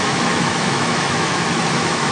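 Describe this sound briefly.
Steady rush of cooling air with a faint low hum from the running 3CX6000A7 6-meter linear amplifier, keyed up on a carrier.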